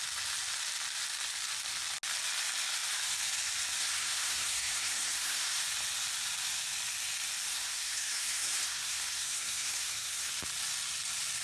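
Green peas with garlic, ginger and green chillies sizzling in hot oil in a kadhai, stirred with a wooden spatula: a loud, steady, high hiss that breaks off for an instant about two seconds in.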